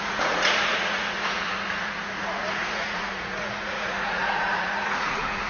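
Ice hockey rink game sound: skates scraping and gliding on the ice with faint distant shouts, over a steady low hum.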